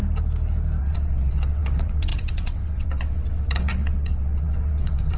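Hand ratchet clicking in a few short runs of quick clicks while the exhaust camshaft sprocket bolt is undone, over a steady low hum.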